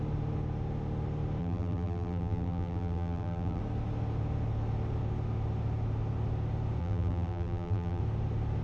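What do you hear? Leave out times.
Cessna 172's piston engine and propeller droning steadily in flight, heard inside the cabin.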